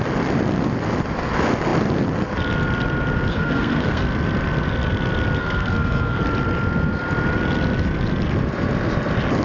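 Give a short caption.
Steady wind rush over the microphone of a Quanum Observer FPV plane gliding with its motor throttled off. Faint thin whistles that drift a little in pitch come and go over the rush, with a few short knocks.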